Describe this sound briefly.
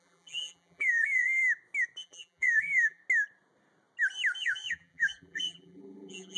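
Water-filled bird-call whistle blown in bursts of warbling chirps.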